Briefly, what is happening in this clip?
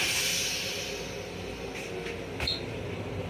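Long Island Rail Road M7 railcar toilet flushing into its stainless bowl.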